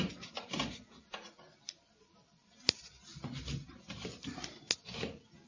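A long spirit level scraping and shifting on the metal tables of a jointer, in short irregular rubbing strokes, with two sharp clicks about two and a half and four and a half seconds in. The machine itself is not running.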